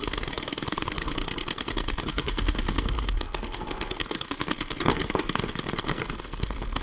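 Paintball markers firing rapid strings of shots, a fast continuous rattle of many shots a second.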